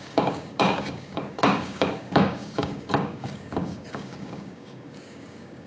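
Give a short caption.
Hands kneading a ball of dough in a floured wooden bowl: dull thuds and rubbing scrapes as the dough is pressed and turned against the wood.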